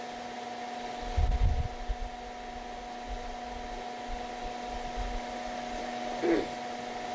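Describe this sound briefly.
Pelonis disc furnace space heater running: its fan blows a steady airy rush over a constant motor hum, slowly growing louder.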